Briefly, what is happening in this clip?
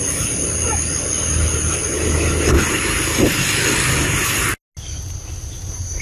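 Forest ambience: a steady high-pitched insect drone with a few short bird chirps and scattered knocks and thumps.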